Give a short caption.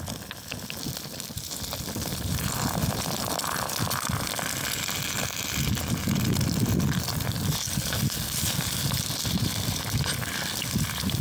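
Eggs sizzling in a pan over an open wood fire, with the fire crackling and a utensil scraping and stirring in the pan.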